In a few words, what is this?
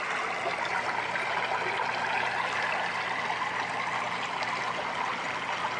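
running water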